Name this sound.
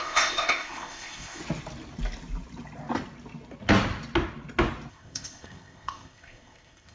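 water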